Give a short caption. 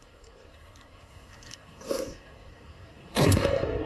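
Two sharp clacks.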